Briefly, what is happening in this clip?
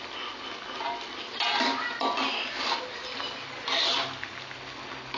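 Spatula scraping and knocking against a metal wok while squid is stir-fried in its ink sauce, over a faint steady sizzle. There are a handful of separate strokes.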